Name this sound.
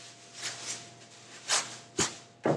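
plastic bag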